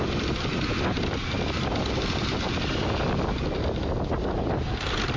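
Steady rush of wind over the microphone of a moving motorcycle, with its running engine and road noise underneath.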